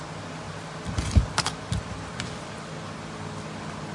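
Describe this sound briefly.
Tarot cards being shuffled.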